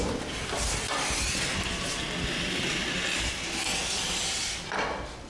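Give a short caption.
A wheelchair being pushed across a floor amid people moving: a handful of sharp knocks and clicks with a soft rustling, rolling hiss between them.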